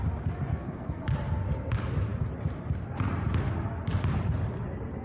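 Basketball dribbled on a hardwood gym floor: irregular sharp bounces, about eight in all. Near the start and again near the end come a few short high squeaks of sneakers on the floor.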